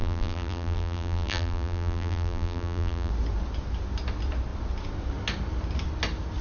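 Paintbrush being worked at the paint table: a few faint, irregular clicks and taps, spaced a second or so apart, over a low steady hum.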